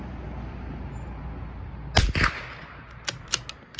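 Wind rumbling on the microphone, then a single .22 LR bolt-action rifle shot about two seconds in. A few sharp metallic clicks follow as the bolt is worked.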